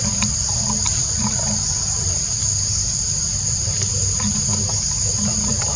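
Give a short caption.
Insect chorus: a steady, high-pitched buzz that holds unbroken, over a low steady rumble.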